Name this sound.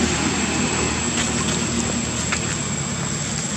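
engine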